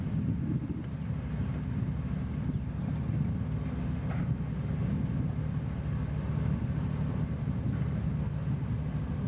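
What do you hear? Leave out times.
Diesel engine of heavy road-building machinery running steadily.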